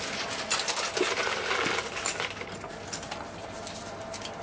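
Quarters clinking and dropping in a coin pusher arcade machine: a rapid run of metallic clinks, busiest in the first half and thinning out toward the end.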